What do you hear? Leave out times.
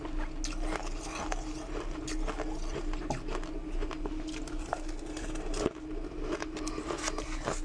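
Crushed ice crunching as it is chewed, in dense irregular crackles, along with a plastic spoon scraping through ice in a metal bowl. A steady low hum runs underneath.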